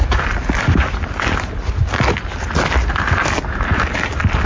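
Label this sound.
footsteps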